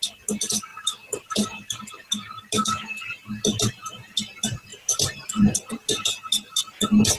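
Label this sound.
computer keyboard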